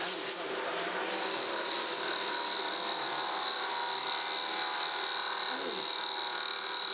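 Mini wood bead lathe running, its spindle turning a wooden blank while a drill-bit cutter works the wood: a steady machine noise with a constant high whine.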